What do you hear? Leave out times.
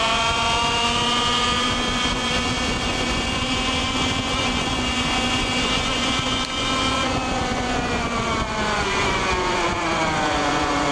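Two-stroke kart engine running loudly.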